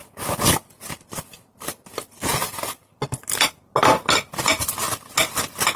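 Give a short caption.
Plastic wrap crinkling and hands handling a raw lamb joint on a plate, in irregular bursts with pauses.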